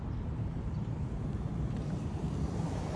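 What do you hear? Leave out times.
Street traffic noise: a steady low rumble.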